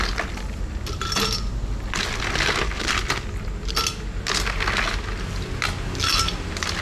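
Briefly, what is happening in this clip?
Ice cubes tipped from a plastic container into a blender jar, clattering and knocking against the jar and each other in many irregular clicks.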